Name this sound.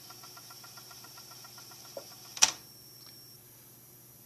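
cassette deck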